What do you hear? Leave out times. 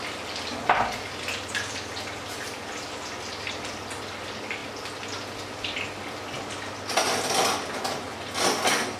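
Hot oil sizzling and crackling steadily around patties shallow-frying in a pan.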